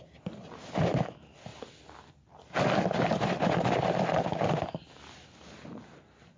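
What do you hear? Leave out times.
Dry white chalky chunks crunching and scraping against each other in their container as they are handled.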